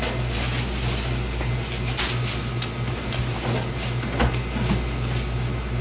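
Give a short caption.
Steady low machine hum, with scattered light clicks and knocks from kitchen work.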